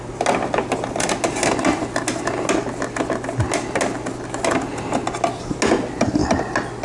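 Screwdriver backing out the screws on top of a Keurig B70 coffee maker's plastic housing: a run of faint, irregular clicks and ticks.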